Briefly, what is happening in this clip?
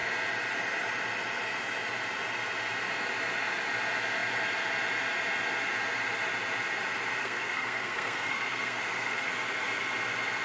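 Heat embossing gun running steadily, a fan whir with a faint hum, blowing hot air to melt embossing powder on foil paper.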